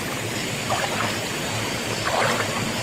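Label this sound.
wading footsteps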